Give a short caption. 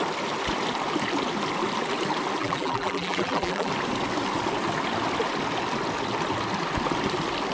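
Shallow creek water rushing and babbling over rocks, steady throughout.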